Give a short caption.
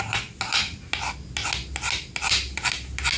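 Knife cutting through fresh fruit and vegetables on a cutting board.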